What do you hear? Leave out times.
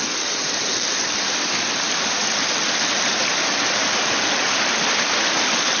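Cold mountain stream rushing over rocks.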